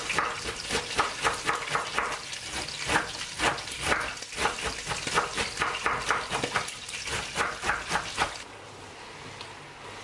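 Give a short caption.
Pork rib pieces frying in a nonstick pan: a loud sizzle full of spatter and crackle, with the clack and scrape of a spatula turning them.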